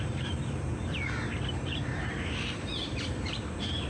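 Small birds chirping now and then in short high calls over a steady low background rumble.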